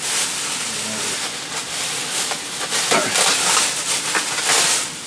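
Thin plastic bag and bubble wrap rustling and crinkling as they are pulled open by hand, with a few sharper crackles, the loudest about three seconds in.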